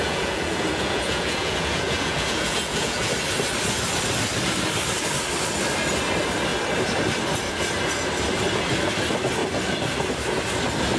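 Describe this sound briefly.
Freight wagons rolling past on the rails: a steady rumble of steel wheels on track with the clickety-clack of wheelsets over rail joints.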